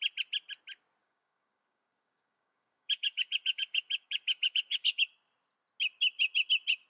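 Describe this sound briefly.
Northern mockingbird singing: a string of varied phrases, each made of one note type repeated several times before it switches to the next.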